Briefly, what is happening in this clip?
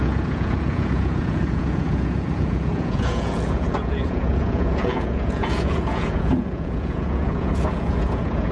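A vehicle engine idling steadily.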